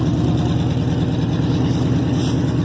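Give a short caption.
1978 Chevrolet farm truck's engine idling steadily while warming up after a cold start, heard close to its exhaust.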